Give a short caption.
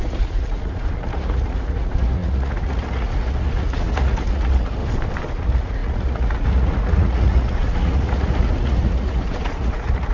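Wind buffeting an action camera's microphone while mountain biking, a loud, steady low rumble with an even rushing noise over it.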